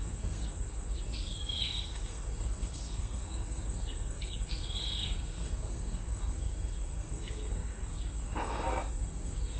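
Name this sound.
birds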